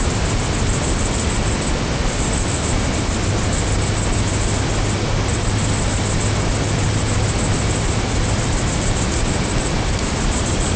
Soundscapes > Nature
Subject : Ambience recording of Gergueil, at the start of "Brame" season (Stags shouting). My uncle saw some that boars digged a fair bit around fields and so I was trying to record that. Date YMD : 2025 September 09 19h53 Location : Gergueil 21410 Bourgogne-Franche-Comté Côte-d'Or France. GPS = 47.23784608300959, 4.822730587340072 Facing NW. Hardware : Zoom H2n with a sock as a windcover. Held up in a tree using a Smallrig magic arm. Weather : Processing : Decoded the RAW MS, removing 1 gain on side channels. Trimmed and normalised in Audacity. Notes : That night, I recorded with 4 microphones around the village.